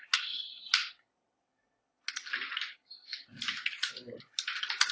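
Typing on a computer keyboard: quick runs of keystrokes, with a pause of about a second near the middle.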